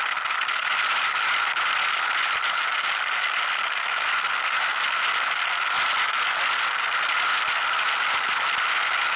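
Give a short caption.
ATV engine running at a steady pitch while riding a rough dirt trail, with the machine rattling over the ground.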